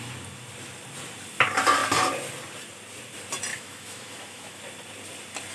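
Metal ladle clinking and knocking against a steel pot as thick curry with pakoras is stirred: a burst of loud clanks about one and a half seconds in, then a few lighter clicks.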